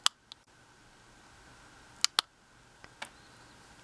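A few short, sharp plastic clicks and taps from a hand gripping and handling a small battery-powered lamp rig, coming in pairs: two near the start and two a little after two seconds. Under them is a faint steady high whine.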